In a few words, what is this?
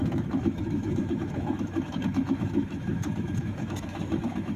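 outboard motor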